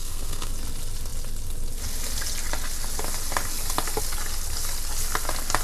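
A whole yellowtail snapper sizzling in hot melted butter in a frying pan: a steady frying hiss with a few sharp pops midway.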